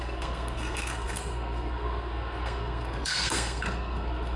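Armature wire being pulled, bent and wrapped around a sculpture armature's post: light scraping and clicking as the wire moves, with a louder rasping scrape a little over three seconds in, over a low steady hum.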